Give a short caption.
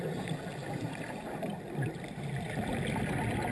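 Underwater noise picked up through a dive camera's housing.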